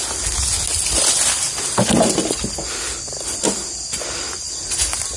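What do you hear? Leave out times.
Footsteps through grass and leaf litter, a few separate steps or knocks.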